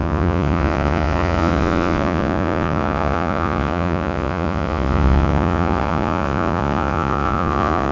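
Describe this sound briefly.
Traffic on a snow-covered street: vehicles pass one after another, each swelling up and fading, their tyres running through packed snow and slush.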